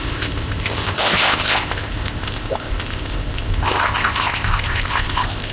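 Water splashing and sloshing around a float tube on open water. There is one louder splash about a second in and a cluster of smaller splashes around four seconds in.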